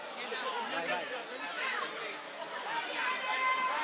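Crowd chatter: many overlapping voices of spectators talking and calling out in a large hall, getting a little louder near the end.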